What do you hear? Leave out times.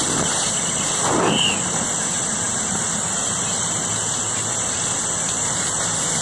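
Steady high-pitched insect chorus.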